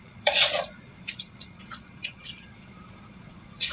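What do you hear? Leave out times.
Rawon broth being spooned from a wok into a bowl with a metal spoon.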